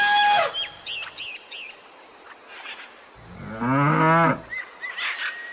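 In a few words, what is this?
birds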